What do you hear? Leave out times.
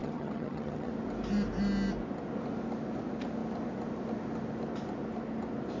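A mobile phone vibrating with a message alert.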